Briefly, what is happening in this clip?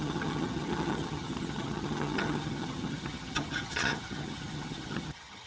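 Cast-iron ring gas burner burning steadily with a low rushing sound while a lump of charcoal is lit in its flames, with a few light clicks of the metal tongs against the charcoal and burner.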